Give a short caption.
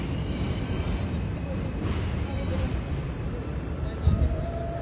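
Subway train running on elevated steel track.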